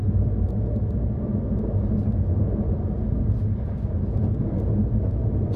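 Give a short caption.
Electric commuter train running on the rails, a steady rumble with scattered small clicks.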